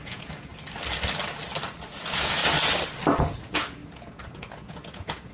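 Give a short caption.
Plastic freezer bags rustling and crinkling as they are lifted and opened.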